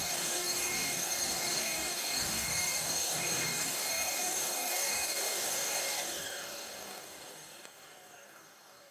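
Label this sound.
vacuum cleaner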